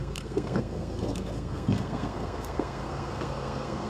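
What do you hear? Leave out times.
Honda Accord 2.2-litre diesel running at idle, a steady low hum.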